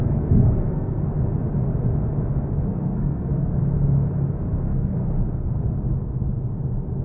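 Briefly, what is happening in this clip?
Car driving at steady road speed, heard from inside the cabin: continuous low tyre and road rumble with a low engine hum, and a few brief knocks.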